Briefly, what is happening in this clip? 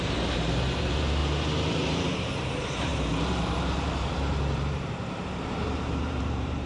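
Heavy diesel trucks driving past on a town road, engines running under load with tyre and traffic noise.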